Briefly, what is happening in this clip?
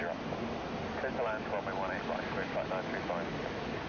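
Steady low drone of aircraft at an airport apron.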